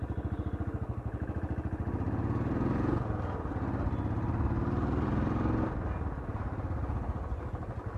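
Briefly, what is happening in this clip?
Royal Enfield Bullet single-cylinder motorcycle engine running with an even beat as it is ridden.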